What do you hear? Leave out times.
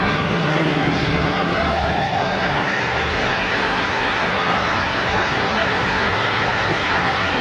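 Large stadium crowd noise: thousands of fans cheering and shouting in a steady, dense din through a football play.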